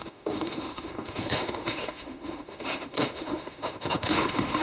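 Cardboard boxes being handled and shifted, with scraping and rubbing of cardboard and two sharp knocks, one about one and a half seconds in and a louder one about three seconds in.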